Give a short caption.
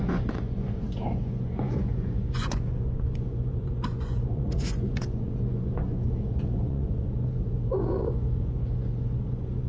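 Nursing mother cat purring steadily.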